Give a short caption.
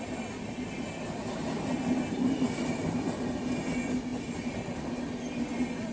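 Passenger coaches of an express train rolling past close by: a continuous rumble and clatter of steel wheels on the rails that swells several times as the bogies go by, with faint, thin, high steady tones above it.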